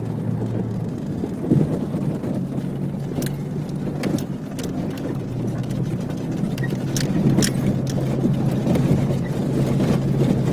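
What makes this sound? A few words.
wind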